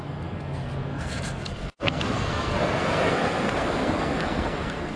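Surf washing on a beach, with wind noise on the microphone and a faint steady low hum at first. The sound drops out for an instant about one and a half seconds in; after that the surf is louder.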